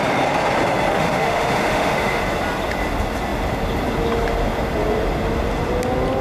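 South Shore Line electric commuter cars passing close, with a rush of wheel and rail noise that eases after a couple of seconds. From about four and a half seconds in, an electric train's whine rises slowly in pitch.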